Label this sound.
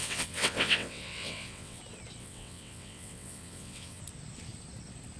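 footsteps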